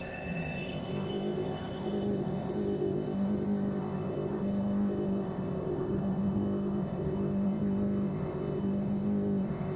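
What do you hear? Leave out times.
South Western Railway electric multiple unit standing at the platform, humming steadily: a low drone that swells and fades unevenly over a hiss of machinery.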